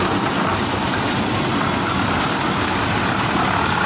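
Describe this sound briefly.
Lift-type concrete mixer's engine running at a steady speed, turning the drum.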